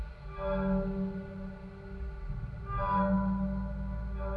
Kaliningrad, Russia, singing railings
contact microphones on the railings
Kaliningrad, Kaliningradskaya oblast, Russia, 8 June 2019